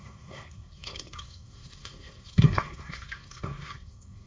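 Water dripping and splashing back into a glass bowl as hands squeeze soaked shredded dried pollack, in scattered irregular drips with two louder splashes, one near the middle and one near the end.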